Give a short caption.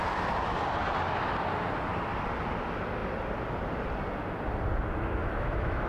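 Boeing 777's twin jet engines running as the airliner moves along the runway.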